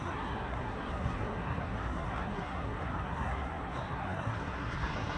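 Steady, even hum of distant road traffic.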